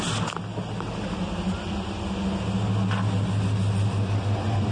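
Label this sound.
car engine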